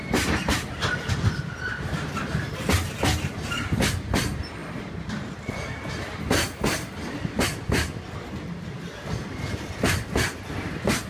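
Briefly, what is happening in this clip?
Container freight wagons rolling past on steel wheels, with a steady rumble and quick, irregular clickety-clack as the wheelsets cross rail joints. A few brief high wheel squeals come through.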